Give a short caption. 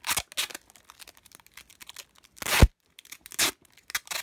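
Masking tape being ripped off the roll in short bursts and wrapped round a crinkly, tape-covered bundle.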